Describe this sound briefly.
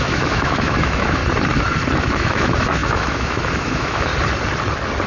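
Riding a motor scooter on a rain-wet road: a steady rush of wind and tyre hiss, with scattered sharp ticks.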